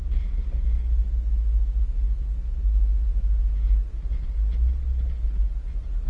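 Off-road 4x4 driving over soft sand: a steady low rumble from the vehicle, with a few faint knocks.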